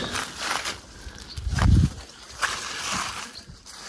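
Rustling and handling sounds of someone moving through zucchini plants and grass, with a dull low thump about two seconds in.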